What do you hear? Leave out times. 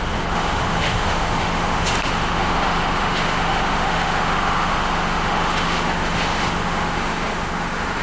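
Outdoor background with a steady low hum, and a few faint clicks and footsteps on pavement from someone walking across the lot.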